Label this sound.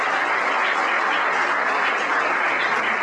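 applause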